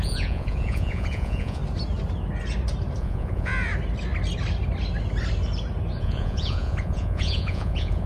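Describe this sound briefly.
Birds calling.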